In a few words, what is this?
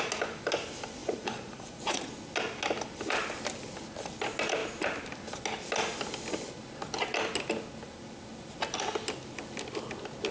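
wrench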